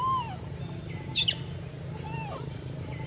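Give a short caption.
A steady high-pitched insect drone over a low background rumble.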